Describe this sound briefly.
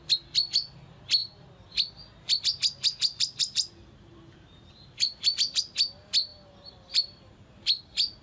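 Female brown-throated sunbird (kolibri kelapa) calling in quick bursts of rapid, sharp, high chips.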